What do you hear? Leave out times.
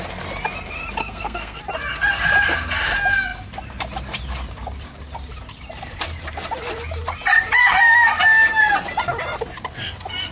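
Buff bantam chickens.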